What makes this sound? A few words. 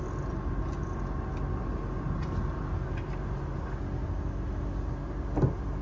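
car door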